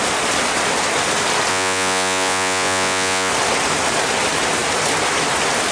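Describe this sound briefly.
Heavy rain falling steadily on corrugated metal roofing, an even, unbroken hiss with no thunder.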